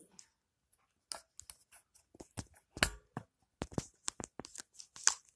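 Handling noise from the recording phone being fitted into a ring-light phone holder: irregular clicks, knocks and scrapes of fingers and plastic right on the device. The loudest knocks come about three seconds in and near the end.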